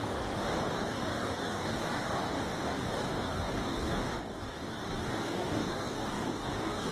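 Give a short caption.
Floodwater rushing out of open dam spillway gates and churning in the river below: a loud, steady rush of water that begins after a moment of silence.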